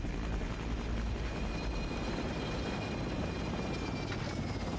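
Large helicopter landing on a ship's helideck: the rotor blades beat in a rapid chop under a high turbine whine, which falls slightly in pitch about four seconds in.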